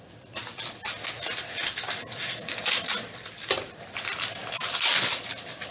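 Trading-card pack wrapper crinkling and cards rustling in the hands as a pack is opened and handled, in short scratchy bursts, the loudest about four and a half seconds in.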